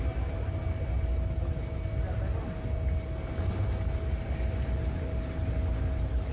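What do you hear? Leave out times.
Personal watercraft idling at a boat ramp: a steady low rumble with a constant hum over it.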